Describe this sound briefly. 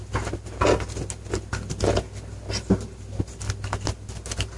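Six-week-old kitten crunching dry kibble from a stainless steel bowl: a run of small, irregular crunches and clicks.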